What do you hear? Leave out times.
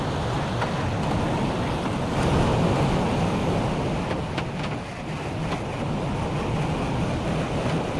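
Tractor engine running steadily at idle, heard as a low, even rumble with a rushing noise over it.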